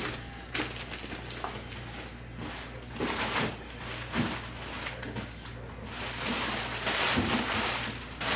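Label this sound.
packaging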